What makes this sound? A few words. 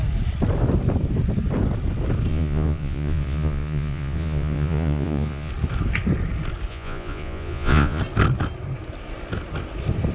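wind noise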